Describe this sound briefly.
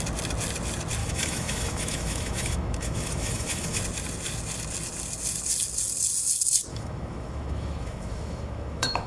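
A small brush scrubbing a laptop logic board clean.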